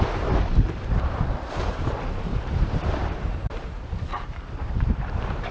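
Wind buffeting the microphone: a low, uneven rumble that rises and falls with the gusts.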